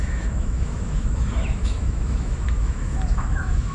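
Outdoor background: a steady low rumble with a thin high steady tone, and a few faint short bird chirps, one about one and a half seconds in and a couple near the end.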